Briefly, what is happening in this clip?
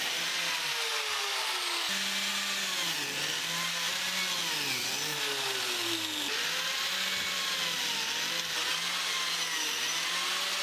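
Electric biscuit joiner running and cutting slots in pine boards, its motor whine rising and falling repeatedly as the blade bites into the wood and frees again.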